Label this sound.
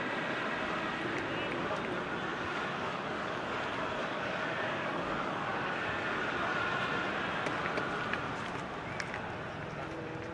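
crowd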